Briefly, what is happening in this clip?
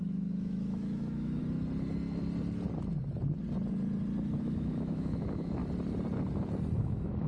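Motorcycle engine running under throttle.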